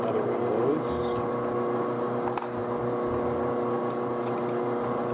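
Small motor-driven bench machine running steadily, its vertical reciprocating file or blade cutting a small steel frame part held by hand, with a brief scrape just under half a second in and a sharp click about two seconds in.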